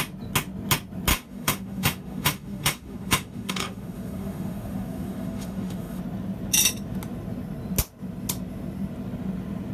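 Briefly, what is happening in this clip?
Hand hammer striking a glowing steel bar on a steel block anvil.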